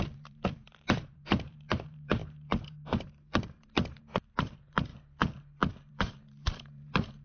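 Hammer striking the edge of a box spring's wooden frame in a steady run of about twenty blows, roughly two and a half a second, knocking the stapled fabric cover loose from the wood.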